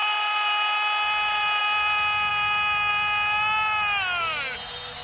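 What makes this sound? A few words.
commentator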